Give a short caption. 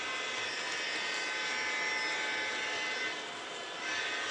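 Lionel O-gauge model train running on three-rail track.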